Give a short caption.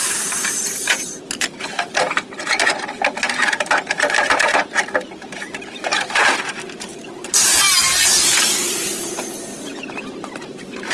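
Angle grinder cutting a sheet-metal car panel.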